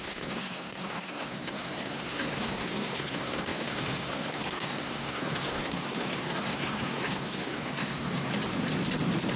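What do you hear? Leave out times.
Thunderstorm: steady rain hissing down.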